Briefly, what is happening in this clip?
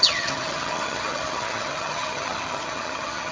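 A 5-layer, 1500 mm cast stretch film extrusion line running: a steady machine hum with several steady whining tones from its motors and rollers.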